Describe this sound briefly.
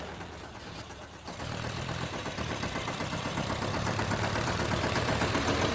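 Tractor engine running with a steady chugging beat.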